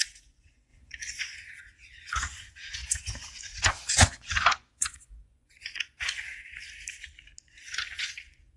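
Paper rustling and scraping in irregular bursts as notebook pages are turned and handled, with a few sharp clicks.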